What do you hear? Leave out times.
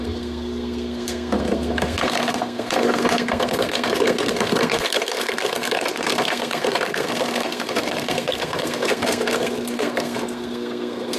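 A homemade plastic shredder running with a steady hum from its drive while its rotating cutter discs grab and tear a white plastic jug, giving dense cracking and crunching of plastic.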